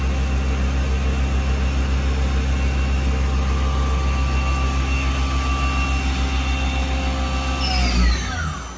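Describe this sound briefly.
Doosan Puma TT1800SY CNC lathe running with its spindle at about 4,000 rpm: a steady machine whine made of several tones over a low hum.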